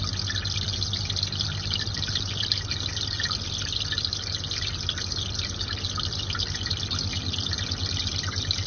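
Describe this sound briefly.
Aquarium water trickling and dripping steadily, with a low steady hum underneath.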